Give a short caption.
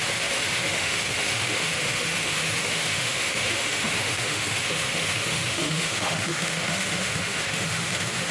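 Cod steaks and tomato halves frying in a pan, with a steady sizzle.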